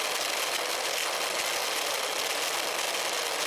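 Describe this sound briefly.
Electric motor and propeller of an FPV model aircraft running steadily in flight, a loud even noise mixed with wind rush, heard through the aircraft's onboard camera microphone.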